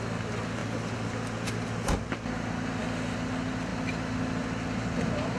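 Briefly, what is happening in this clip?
A vehicle engine idling with a steady low hum, under faint voices.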